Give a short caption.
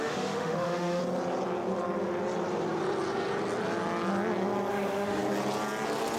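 Several racing car engines running hard at once, their overlapping notes climbing and dropping in pitch as the cars accelerate, shift gears and pass by.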